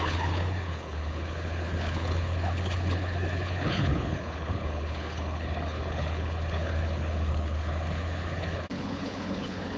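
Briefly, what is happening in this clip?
Caterpillar D6C crawler dozer's diesel engine working steadily, with the clatter of its steel tracks and a few sharp knocks as the blade pushes brush and dirt.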